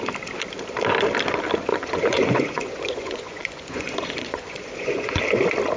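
Water noise picked up by a camera underwater: swells of rushing, bubbling water about half a second in and again near the end, with many sharp clicks and crackles scattered throughout.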